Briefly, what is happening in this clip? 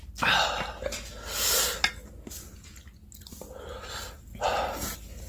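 Close-miked eating sounds: spicy instant noodles being lifted with chopsticks from a metal pot into bowls and chewed, with a few sharp clicks of chopsticks against the dishes.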